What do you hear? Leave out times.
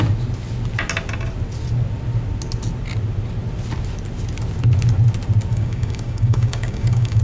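Typing on a laptop keyboard: irregular key clicks with a few louder taps, over a steady low hum.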